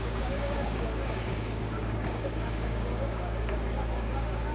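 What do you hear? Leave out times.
A fishing boat's engine running with a steady low drone, with water rushing and splashing along the hull as the boat moves through choppy sea.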